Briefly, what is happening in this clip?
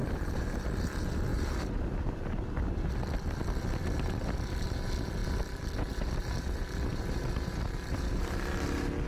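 Honda CX650 cafe racer's V-twin, fitted with Peashooter mufflers, accelerating away from a standstill. The revs rise in three pulls through the gears.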